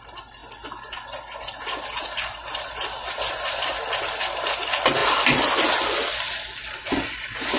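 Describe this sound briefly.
Mutton and potato curry frying in a nonstick pan while a spatula stirs it.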